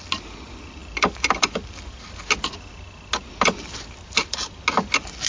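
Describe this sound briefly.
A screwdriver tip clicking and tapping against the plastic tabs of a gear shifter's park detect switch as they are pressed to pop the switch out. The clicks are sharp and irregular, some coming in quick clusters.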